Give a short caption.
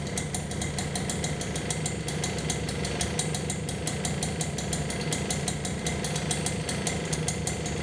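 Fantic Issimo 50 moped's small two-stroke engine idling with a steady, even beat.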